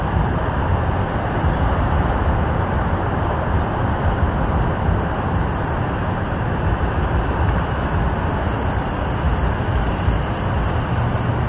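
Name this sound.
ambient noise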